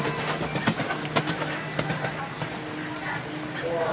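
Hoofbeats of a cantering horse on sand arena footing, heard as a few scattered sharp thuds, over a background of indistinct voices.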